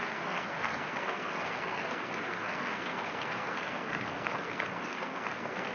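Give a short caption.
Audience applauding long and steadily, with a few voices audible among the clapping.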